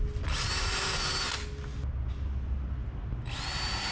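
Power drill running in two bursts of about a second each, its motor whine rising as it spins up and then holding steady.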